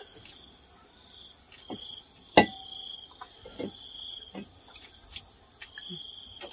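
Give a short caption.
Insects trilling steadily in a high chorus.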